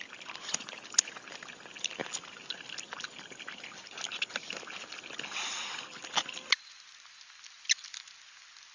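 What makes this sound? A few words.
insects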